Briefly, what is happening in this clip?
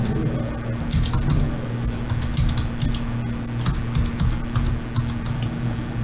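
Computer keyboard typing.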